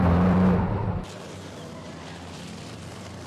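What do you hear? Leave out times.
Racing truck's turbo-diesel engine heard loud from inside the cab, its pitch rising and falling with the revs.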